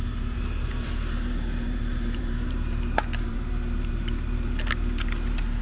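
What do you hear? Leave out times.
A steady low mechanical hum.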